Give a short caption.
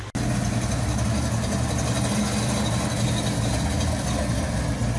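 Car engines revving hard and accelerating away one after another, each rev a sharp rise in pitch, with a cluster of rapid revs early on and single blips later, over steady engine rumble.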